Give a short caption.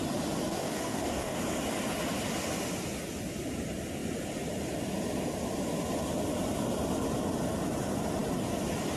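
Pacific Ocean surf.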